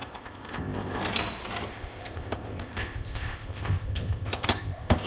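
Key working a metal doorknob lock, then a window latch and frame being handled: a string of sharp clicks and knocks over a low rumble.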